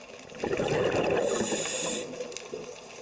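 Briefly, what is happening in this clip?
Scuba diver's exhaled breath bubbling out of the regulator underwater.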